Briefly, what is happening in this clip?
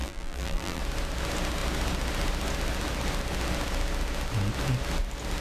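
Loud, steady crackling hiss from a noisy microphone recording.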